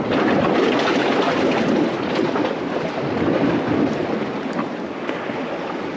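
Sea washing against a rocky shoreline, mixed with wind on the microphone: a steady rushing noise that swells about half a second in and eases off later, with a few faint taps near the end.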